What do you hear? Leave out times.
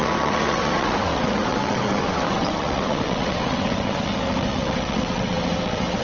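Predator 670 V-twin gasoline engine running steadily on a test stand during its first test run.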